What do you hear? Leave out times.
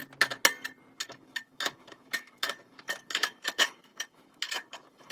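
Adjustable wrench working a nut and washer on a ceiling fan's metal pan as the bolt is tightened.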